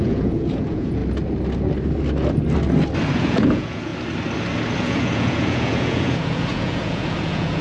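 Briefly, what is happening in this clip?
Pickup truck engine running, heard from inside the cab while driving.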